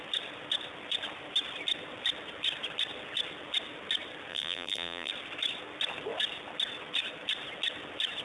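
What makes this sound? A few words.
clicks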